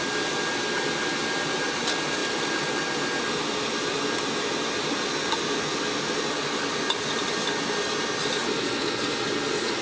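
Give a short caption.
Electric stand mixer running steadily at high speed, its balloon whisk whipping eggs in a stainless steel bowl: a continuous motor whir mixed with the whisk's rushing noise.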